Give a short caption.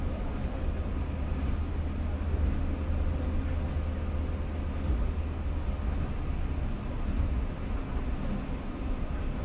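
Rubber-tyred Osaka Monorail train running along its guideway, heard from inside the front cab: a steady low rumble with a faint steady whine above it.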